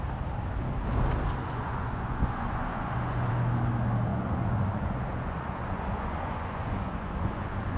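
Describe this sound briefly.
Road traffic noise.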